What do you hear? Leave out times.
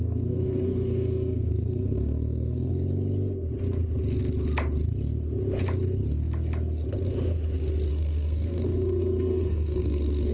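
1988 Honda Civic demolition car's engine running, heard from inside the stripped cab as a steady low drone.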